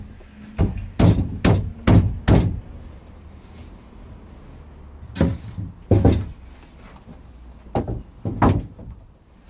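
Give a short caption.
Wooden knocks and thuds as pine rails are pushed and knocked together onto Domino tenons and the frame is handled and laid on the workbench: many sharp knocks in clusters, with some scraping between them.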